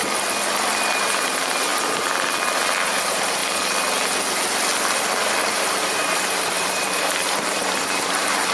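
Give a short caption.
Brantly B-2B helicopter's Lycoming piston engine and rotor running steadily at power as it lifts into a low, slow hover taxi, with a steady high-pitched whine over the engine.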